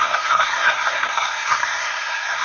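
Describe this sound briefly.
Vitamix blender running steadily, pureeing spinach and eggs, heard as a faint, thin, even hiss.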